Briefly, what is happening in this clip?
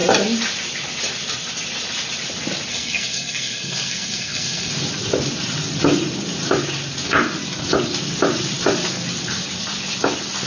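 A cleaver chopping bamboo shoots on a thick wooden chopping block.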